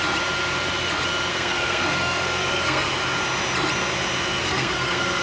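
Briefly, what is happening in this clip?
3D printer running a print: its stepper motors whine in several high tones, broken into short, evenly spaced pieces as the print head moves, over a steady low hum.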